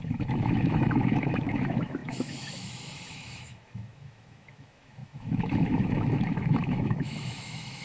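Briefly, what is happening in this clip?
A scuba diver breathing through a regulator: hissing inhales and bubbling, rumbling exhales, four breaths with a long pause between the third and fourth.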